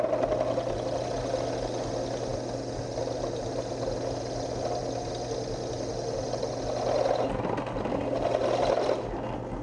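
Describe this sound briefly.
Drill press driving a 3/8-inch solid carbide bit through hardened 440C stainless steel (58–62 HRC), a steady motor hum under a wavering grinding cutting sound.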